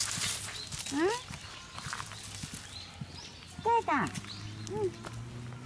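A corgi whining in short yelps that rise and fall in pitch, a few times, the loudest pair about three and a half seconds in.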